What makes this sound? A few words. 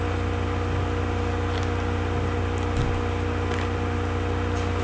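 wrapping paper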